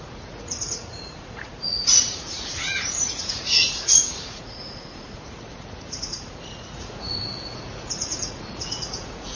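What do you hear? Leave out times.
Birds calling.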